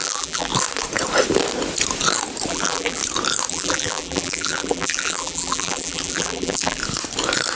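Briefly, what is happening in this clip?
Close-miked biting, crunching and chewing of spicy marinated raw crab: thin crab shell cracking between the teeth in dense, irregular crackles.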